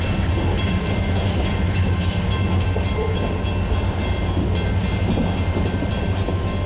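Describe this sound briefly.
Freight train cars (covered hoppers, boxcars and tank cars) rolling past at close range: a steady low rumble of steel wheels on rail, slowly easing in loudness, with a few short sharp high sounds from the wheels and couplers.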